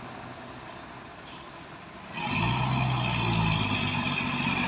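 Light truck's diesel engine labouring up a steep grade. It is faint at first, then about halfway through it suddenly gets much louder and settles into a steady engine drone as the truck pulls up the climb.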